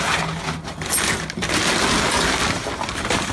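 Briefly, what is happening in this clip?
Blue plastic tarp pulled off and bunched up by hand, crinkling and rustling with sharp crackles.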